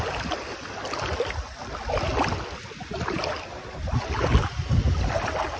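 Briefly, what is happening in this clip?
Bare feet wading through shallow seawater, a splashing swish with each step that swells and fades in a steady walking rhythm.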